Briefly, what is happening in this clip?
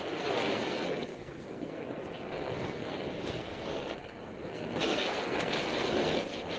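Wind rushing over a body-worn camera's microphone and a snowboard sliding through powder snow on a run.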